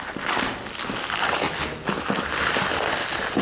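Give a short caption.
Plastic packaging being pulled off a long parcel and crinkling and rustling, with irregular louder crackles.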